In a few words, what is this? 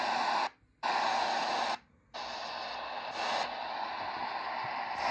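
radio static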